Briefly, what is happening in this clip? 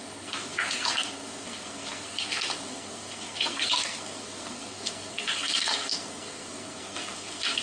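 Hands scooping and splashing soapy water in a bidet over a guinea pig being washed.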